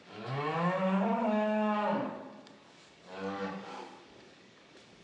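Cow mooing twice: one long low call of about two seconds, then a shorter one about a second later.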